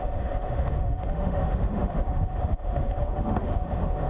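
Wind buffeting the microphone of a camera mounted on a moving child's bicycle, a loud steady low rumble, with the bike rolling along and a faint steady hum over it.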